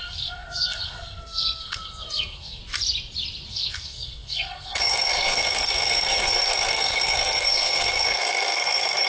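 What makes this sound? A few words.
alarm clock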